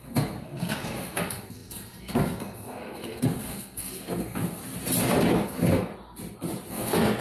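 Plastic pet-door flap knocking and clattering as a small dog pushes through it, with a cardboard box scraping and bumping on a tile floor. Irregular knocks and scrapes, the loudest clatter a little over four and a half seconds in.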